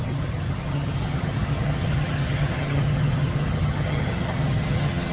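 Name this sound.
background rumble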